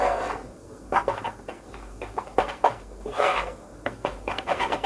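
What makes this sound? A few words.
spoon stirring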